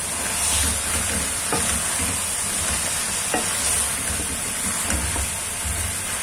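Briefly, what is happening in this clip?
Fried potatoes and chicken with boiled spinach sizzling in a kadhai as they are stirred together, over a steady hiss.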